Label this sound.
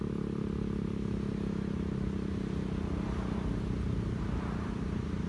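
warning siren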